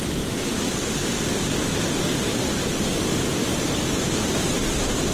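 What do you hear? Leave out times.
Steady low rush of wind on the phone's microphone over breaking surf.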